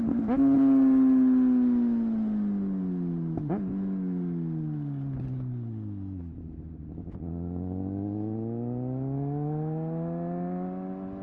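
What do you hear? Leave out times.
Suzuki GSX-S1000 inline-four engine accelerating hard through the gears under quickshifter upshifts.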